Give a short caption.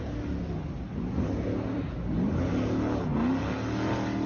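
Cigarette Racing powerboat's engines revving, their pitch rising and falling several times.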